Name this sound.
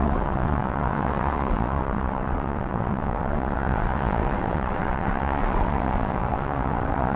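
road traffic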